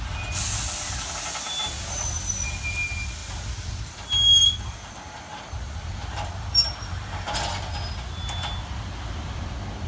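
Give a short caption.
Heritage passenger carriages of a steam train rolling past on the rails: a heavy low rumble of wheels on track, with scattered clicks from the rail joints and short high wheel squeals.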